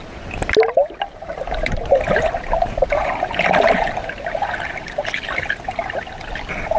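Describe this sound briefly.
Water sloshing and gurgling as heard by a camera held underwater near the surface while snorkeling over a reef, muffled, with many scattered sharp clicks and a few low thumps.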